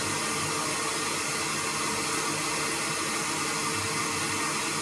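Hot air rework station blowing a steady hiss of air, with a faint constant hum.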